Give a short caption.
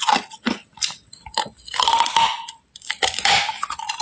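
A person biting and chewing hard ice from a thin slab, a fast run of sharp crunches.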